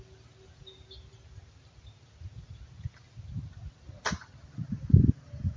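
Oil palm pruning with an egrek, a long-pole sickle: mostly quiet, then a single sharp crack about four and a half seconds in, followed by a run of low thuds near the end.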